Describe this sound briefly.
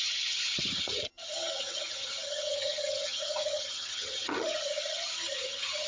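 Chopped shallots, coconut pieces and curry leaves sizzling in oil in a metal pan.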